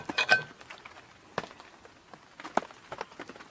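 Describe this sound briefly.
Knife and fork tapping and scraping on a ceramic plate while cutting food.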